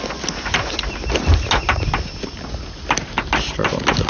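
Nylon backpack being handled: scattered light clicks and rustling as its zipper pulls and panel are worked.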